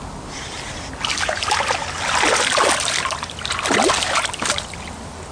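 A hooked largemouth bass splashing at the surface of a pond as it is reeled in and lifted out. The splashes come in several bursts, loudest about two and a half and three and a half seconds in.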